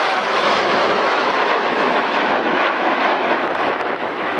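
A formation of BAE Hawk jet trainers flying a display, their Adour turbofans making a steady rushing jet noise.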